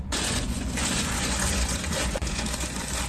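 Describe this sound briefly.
A few sharp clicks.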